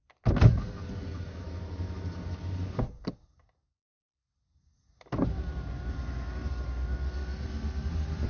Sound effects > Vehicles
Car Windows Down, Up
Car windows being wound down, then wound up. Motors whirring, window seals clunking. Recorded on the Samsung Galaxy Z Flip 3. Minor noise reduction has been applied in Audacity. The car used is a 2006 Mazda 6A.
electric, close